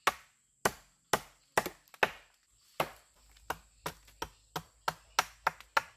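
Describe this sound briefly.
Wood being chopped with a blade, stroke after stroke.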